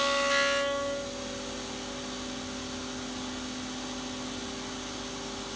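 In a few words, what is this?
planer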